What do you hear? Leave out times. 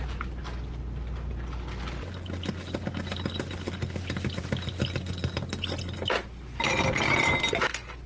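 Matcha stirred in a drinking glass with wooden chopsticks.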